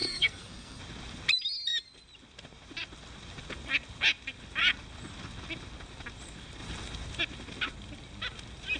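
A flock of gulls calling as they crowd in to feed: many short, high calls, some with a sliding pitch, scattered throughout, with a brief lull about one and a half seconds in.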